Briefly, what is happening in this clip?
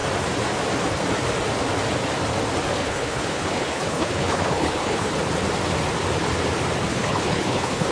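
Mountain stream water rushing over rocks in small cascades: a steady, unbroken rush of water.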